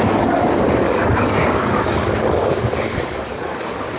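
Street traffic noise, a passing vehicle slowly fading away.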